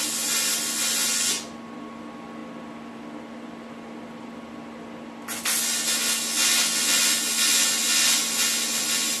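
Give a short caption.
Electric arc welding.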